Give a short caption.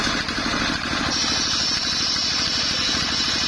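Homemade belt-driven circular saw bench ripping waru (sea hibiscus) planks.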